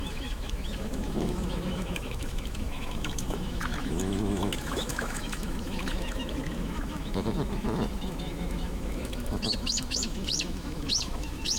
문산 철새 Migratory geese feeding
문산_철새_Migratory geese feeding...a large group of these voxish wild migratory geese were feeding liberally among wintry rice fields...they appeared to vocalize while eating with low chesty, throaty sounds...and to socialize using also mighty nasal honks and squawks...increasing human use of this area, such as construction of new houses and businesses in this valley, is apparent...human/wild-life convergence seems evident in this recording...